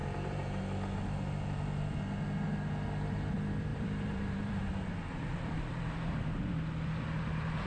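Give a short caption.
2020 Yamaha SMax scooter's 155 cc single-cylinder engine running under way.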